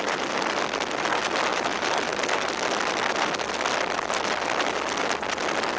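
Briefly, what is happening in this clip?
Steady rush of wind and water from a motorboat under way at sea, with wind buffeting the microphone; an even, unbroken noise with no distinct events.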